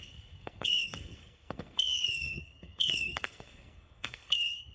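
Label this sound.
firework battery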